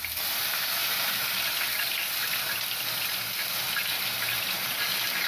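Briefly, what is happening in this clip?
Food sizzling in a hot pan.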